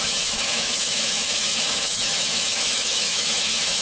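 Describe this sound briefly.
800 W fiber laser cutting machine cutting a thin metal sheet: a loud, steady hiss with a faint even hum underneath.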